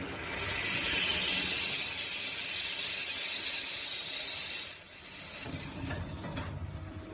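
Spindle cutters of a multi-spindle sliding-table machine cutting a brass water-meter body: a loud cutting noise with a thin high whine that rises slowly in pitch, stopping abruptly about five seconds in. The machine then keeps running more quietly, with a few clicks.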